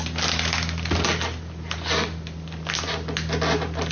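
Plastic snack bag crinkling in a series of short, irregular rustles as it is handled and opened.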